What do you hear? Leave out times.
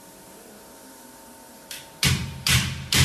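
Repeated hammering blows at an air conditioner's metal wall-mounting plate while it is being fixed to the wall.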